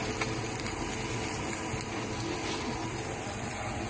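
Sardines, prawns and fish fillets cooking on a grill: a steady hiss over a low hum.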